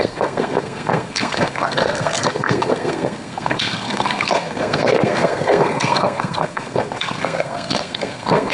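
Close-miked chewing of fried chicken and rice: wet mouth smacks and crunching, many short sharp clicks coming irregularly throughout.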